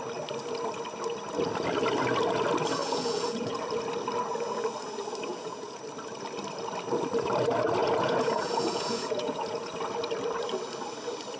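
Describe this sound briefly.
A scuba diver's breathing through a regulator heard underwater.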